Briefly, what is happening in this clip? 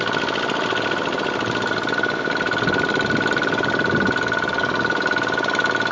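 Kubota RT140 walking tractor's single-cylinder diesel engine running hard under load with a steady knocking beat, as its cage wheels churn through flooded paddy mud. A steady high whine sits over the engine throughout.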